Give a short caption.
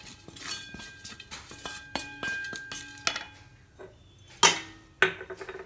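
Wooden spatula scraping and knocking against a heavy uruli pan while stirring grated coconut and whole spices as they dry-roast.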